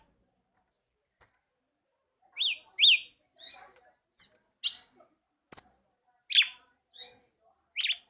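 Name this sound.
cardinal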